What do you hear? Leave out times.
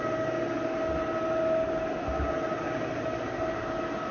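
Corded electric wet floor scrubber running steadily as it is pushed over a hardwood floor, a constant motor whine with a high hum above it.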